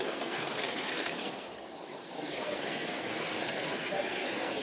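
Massage-pool waterfall spouts pouring onto the pool surface, a steady rushing splash that dips briefly about two seconds in.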